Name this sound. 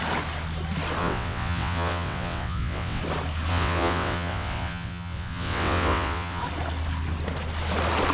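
waves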